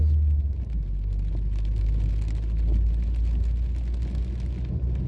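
Steady low engine and tyre rumble heard inside a car cabin while driving on a rain-soaked road.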